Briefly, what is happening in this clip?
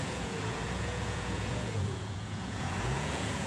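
The 2.5-litre four-cylinder turbo diesel engine of a Mitsubishi Challenger runs in park and is revved up and down again and again.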